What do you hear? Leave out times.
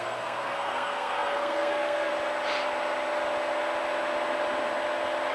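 Single-engine piston airplane's engine and propeller coming up to full takeoff power.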